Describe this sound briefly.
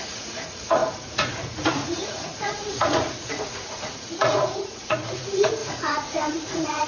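Scrambled eggs and vegetables sizzling in a frying pan while a spatula stirs them.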